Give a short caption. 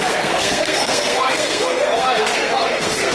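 Boxing gloves punching heavy bags: a string of irregular thuds, over the steady chatter of voices in a busy gym.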